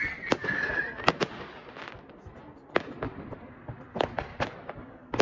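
Fireworks going off: a string of sharp bangs and crackles at irregular intervals. A high wavering whistle drops slightly in pitch and stops about half a second in.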